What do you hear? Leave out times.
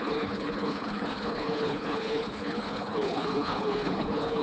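Electric motor and gearbox of a 1/10-scale Boom Racing BRX02 Defender D110 RC crawler whining steadily as it creeps along a dirt track, the pitch wavering slightly with the throttle.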